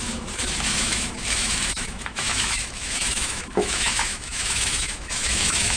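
Mini paint roller rolled back and forth over plasterboard, a faint rubbing swish with each stroke as a second coat of paint goes on.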